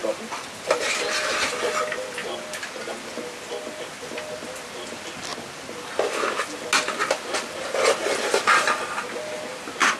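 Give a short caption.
A metal serving spoon scraping and clinking against steel cooking pots and bowls as cooked rice is scooped out and served. The scrapes are scattered clinks.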